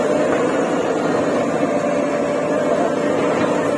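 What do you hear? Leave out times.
JCB 3DX backhoe loader's diesel engine running steadily under working load while the backhoe digs, with a steady tone above the engine noise.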